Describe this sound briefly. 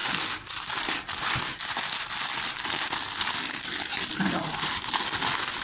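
Thin clear plastic bag holding packets of diamond-painting drills, crinkling continuously and unevenly as it is handled and opened by hand.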